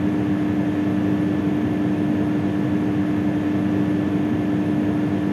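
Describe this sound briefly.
Steady machine hum with a constant low tone and a few fainter higher tones.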